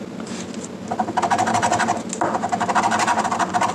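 Metal scratcher coin scraped rapidly back and forth over a lottery scratch-off ticket, rubbing off the coating in quick strokes, about ten a second, starting about a second in.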